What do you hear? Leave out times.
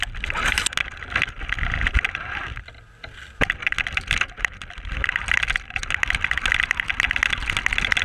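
Onboard sound of a Traxxas RC car driving over snow: the motor and drivetrain whir while the tyres churn snow, picked up close by the mounted camera.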